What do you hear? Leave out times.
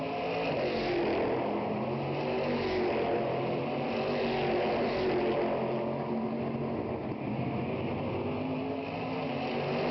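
Stock Car Brasil race cars running on the circuit. The engine note swells and fades several times as cars go by, and its pitch rises and falls with acceleration and gear changes.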